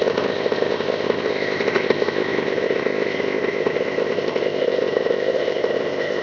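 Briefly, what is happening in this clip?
McCulloch 440 two-stroke chainsaw running at high speed while cutting through a log.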